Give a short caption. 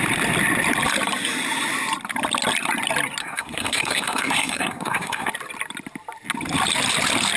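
Underwater breathing of a scuba diver.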